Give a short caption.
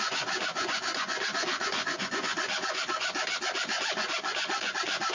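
Hand file rasping the sawn edges of a thin plywood cover in quick, even back-and-forth strokes, smoothing the rough-cut shape.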